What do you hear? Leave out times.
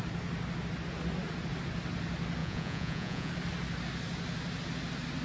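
City bus engine running steadily with a low hum amid idling traffic.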